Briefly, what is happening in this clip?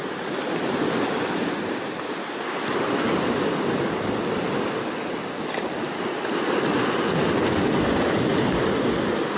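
Small waves of the Sea of Azov washing onto a sandy beach.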